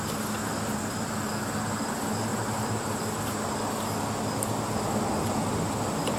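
Insects trilling steadily in a high, continuous chirr, with a faint low hum underneath.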